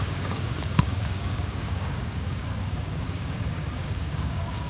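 Steady background rumble and hiss, with a thin high steady whine above it and a single short click about a second in.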